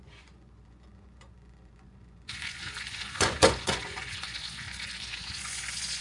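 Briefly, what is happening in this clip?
Food frying in a hot pan.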